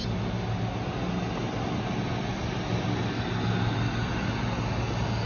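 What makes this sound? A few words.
ambient hum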